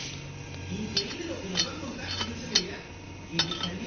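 A metal gauge rod clinking against the aluminium valve seat and bowl of an LS cylinder head as it is worked through the port to check the bowl cut: about five sharp, irregular clinks over a steady low hum.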